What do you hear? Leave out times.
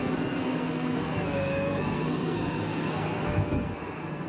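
A JCB 3DX backhoe loader's diesel engine runs steadily with a high whine over it while the machine works.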